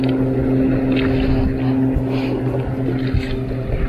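Steady low hum of a boat's motor, which stops about three seconds in. Rumbling noise follows near the end.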